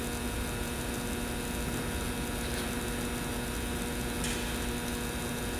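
Steady electrical hum made of several fixed tones over a background hiss, with a faint brief rustle about four seconds in.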